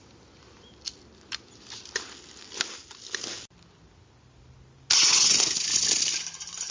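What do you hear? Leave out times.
Two part-full aerosol spray paint cans punctured by BB shots, each starting suddenly into a loud hiss of escaping paint and propellant.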